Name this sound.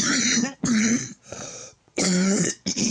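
cough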